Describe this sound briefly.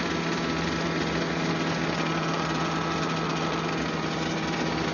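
Small two-stroke gas engine running steadily.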